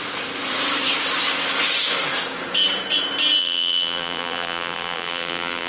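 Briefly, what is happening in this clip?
Excavator engine running steadily at work.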